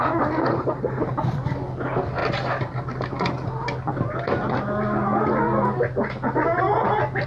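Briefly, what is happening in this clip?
A flock of hens pecking at watermelon chunks in a basin: rapid, irregular beak taps on the fruit and bowl, with clucking and soft chatter throughout. A steady low hum runs underneath.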